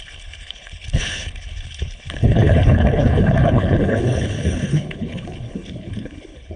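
Bubbling, gurgling water picked up underwater by the camera. A short hiss comes about half a second in, then a louder low rumbling burst of bubbles from about two seconds in that slowly fades away.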